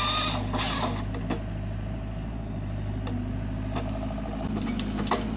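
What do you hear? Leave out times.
Hyundai Robex 55-7A excavator's diesel engine running steadily at about 1500 rpm.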